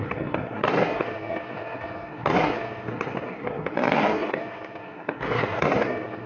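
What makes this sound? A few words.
fireworks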